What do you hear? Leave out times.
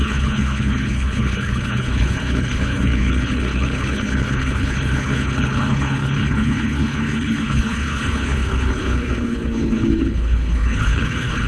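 BMW R1200S boxer twin running at road speed, heard from a camera on the front mudguard, with heavy wind and tyre noise.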